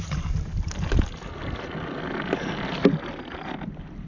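Wind buffeting the microphone over water lapping at a kayak hull, heaviest for the first second or so, with a few light knocks, the sharpest about three seconds in.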